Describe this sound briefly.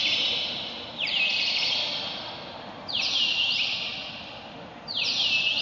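Bird-like chirping.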